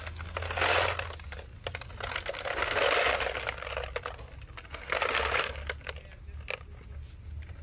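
Plastic bottle packed with Mentos being handled: crinkling plastic and candies shifting and rattling in several short bursts with scattered clicks, over a low steady rumble.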